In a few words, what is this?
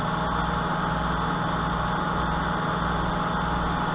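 machine hum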